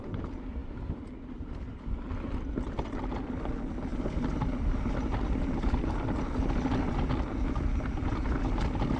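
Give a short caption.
Mountain bike riding down a dirt trail: wind rumbling on the microphone over knobby tyres rolling on rough ground, with many small rattles and knocks from the bike.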